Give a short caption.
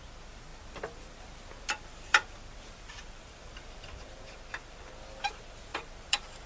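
Steel spanner clicking and clinking on the bolts of a cultivator's support-wheel bracket as the wheel is adjusted.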